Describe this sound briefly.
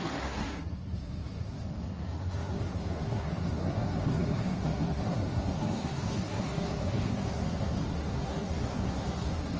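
Traffic on rain-soaked streets: a steady hiss of rain and of tyres on wet road, with vehicles passing.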